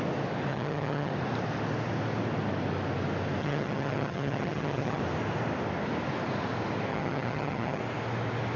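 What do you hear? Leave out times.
Ocean surf breaking and washing up a sandy beach.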